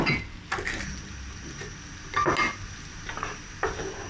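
Teriyaki sauce simmering in a nonstick frying pan while it reduces, with a few sharp knocks and scrapes of a wooden spatula against the pan. The loudest knock comes just at the start and another about two and a half seconds in.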